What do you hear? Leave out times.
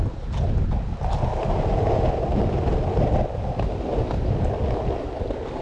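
Roller skate wheels rolling on rough asphalt, with a steady low rumble, wind buffeting the microphone, and scattered sharp clicks as the wheels cross cracks and seams in the road.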